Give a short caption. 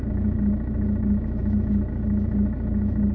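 Setra S415 NF city bus's diesel engine idling steadily.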